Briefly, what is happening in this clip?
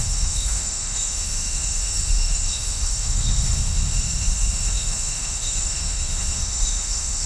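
Dense night-time insect chorus.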